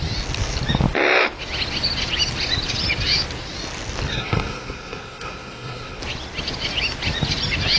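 Small birds chirping and twittering, with one short, loud harsh sound about a second in and a few light taps.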